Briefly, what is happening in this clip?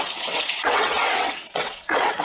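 Spatula scraping and stirring a thick tomato-chilli masala paste in a nonstick pan, in several short strokes: the masala being sautéed until the oil separates.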